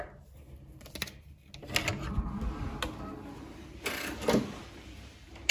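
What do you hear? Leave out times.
Key-card door lock unlocking.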